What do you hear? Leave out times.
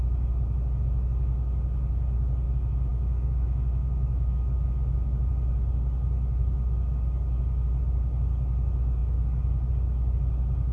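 Steady low rumble of an idling truck engine, unchanging.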